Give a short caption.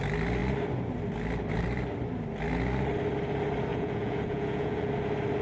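A motor vehicle's engine running steadily while driving, its pitch dipping and rising several times, with a constant drone over road noise.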